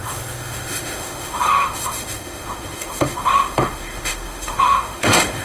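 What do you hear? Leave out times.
A large kitchen knife chopping through a raw whole chicken onto a thick wooden chopping board.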